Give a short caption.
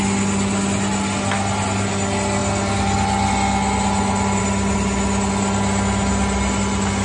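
Industrial plastic injection moulding machines running: a steady machine hum with a strong constant low tone.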